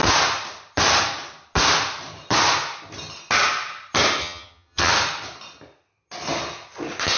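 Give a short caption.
A metal rod repeatedly smashing a cheap ceiling fan lying on a concrete floor.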